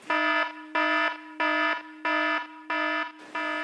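An alarm sounding in evenly repeated buzzing beeps, about three every two seconds, each a harsh pitched tone.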